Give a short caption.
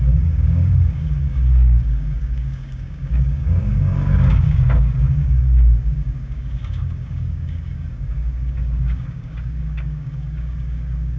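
Off-road vehicle engine running as it crawls along a rutted muddy track, heard from a camera on its bonnet.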